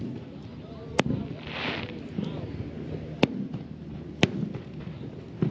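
Aerial firework shells bursting: four sharp bangs spaced one to two seconds apart, with a short hiss about two seconds in. A crowd is talking underneath.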